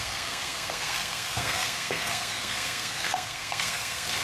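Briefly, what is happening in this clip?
A wooden spoon knocking repeatedly against an enamelled cast-iron Dutch oven while diced onion and green bell pepper are stirred into browned ground beef.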